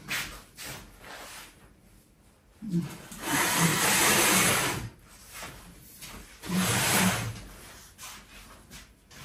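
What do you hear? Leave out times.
Clothes rustling and small clicks and knocks as dry laundry is handled on metal drying racks, with two longer swells of rustling.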